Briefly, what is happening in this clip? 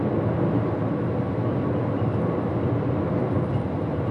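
Steady road and wind noise from a vehicle driving at highway speed, an even rumble.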